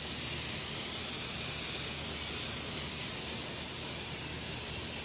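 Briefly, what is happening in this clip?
Gravity-feed paint spray gun spraying clear coat, with the hiss of compressed air through the nozzle.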